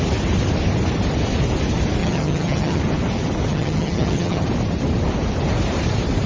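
Storm waves breaking against a seawall and pier, with strong wind buffeting the microphone: a steady, loud rushing noise.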